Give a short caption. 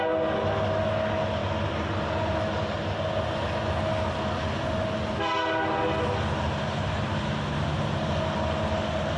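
Multi-chime air horn of a freight train's lead locomotive, a Union Pacific SD90MAC, blowing the grade-crossing signal: long, long, short, long.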